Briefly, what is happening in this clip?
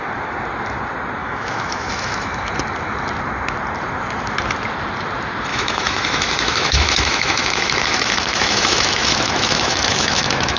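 Kayak paddling on a calm lake.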